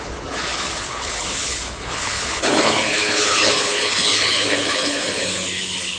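Angle grinder with a cut-off wheel cutting through a steel stair stringer, giving a dense grinding hiss. From about two and a half seconds in, a steady low whine comes through under load, the grinder moaning, which is how you know it is cutting well.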